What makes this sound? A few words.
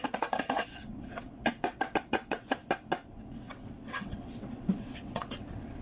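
plastic packaging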